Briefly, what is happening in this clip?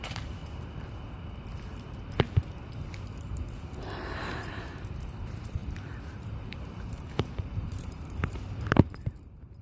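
Street background noise picked up by a handheld phone while walking, with scattered clicks and light handling knocks.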